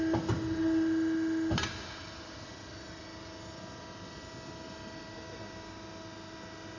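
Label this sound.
punching machine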